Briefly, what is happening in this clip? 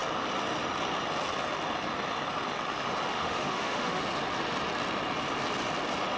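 Oxy-fuel welding torch flame burning with a steady hiss as it heats a cast iron casting up to brazing temperature.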